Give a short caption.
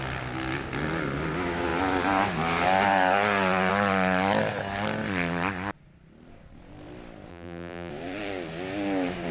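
Motocross bikes' engines revving hard, the pitch swinging up and down again and again with throttle and gear changes as they race past.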